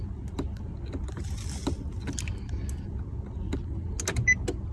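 Scattered light clicks and scrapes of a screwdriver tip pressing against the metal steering column lock of a Nissan Maxima, holding the stuck lock pin pushed in, over a low steady rumble. A brief high beep sounds about four and a half seconds in.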